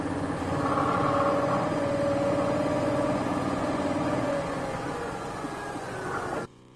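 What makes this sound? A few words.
engine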